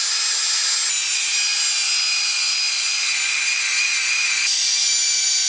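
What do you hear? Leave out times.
Handheld rotary power tool deburring the machined edges of an engine block: a steady high-pitched whine over a scraping hiss. It comes in a run of short clips that cut abruptly from one to the next.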